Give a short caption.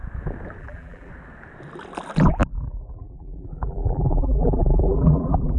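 Muffled underwater noise of water moving around a camera as it swims over the seabed.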